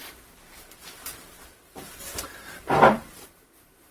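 Irregular handling noises on a desk: a few light clicks and rustles, then two louder thumps, one about three seconds in and a sharper one near the end.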